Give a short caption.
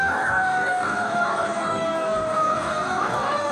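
Fire truck siren wailing. Its pitch sweeps up quickly.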